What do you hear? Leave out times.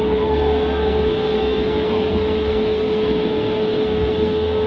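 Steady mechanical hum with one constant mid-pitched tone and a low throb underneath, as from a small fan or blower motor running continuously.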